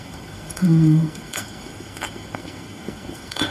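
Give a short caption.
A metal fork clinking and scraping against a ceramic plate of fried rice vermicelli, in a string of short sharp clinks, with chewing between them.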